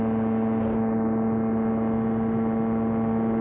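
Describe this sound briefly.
Microlight trike's engine and pusher propeller at full takeoff power, a steady drone through the takeoff roll and climb-out.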